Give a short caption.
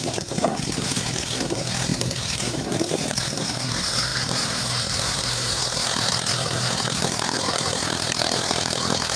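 Piston engine and propeller of a Cessna high-wing single-engine light aircraft running steadily on the ground before take-off.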